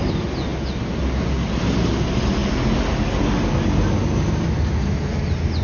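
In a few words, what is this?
bird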